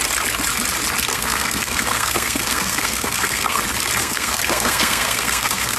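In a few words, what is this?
water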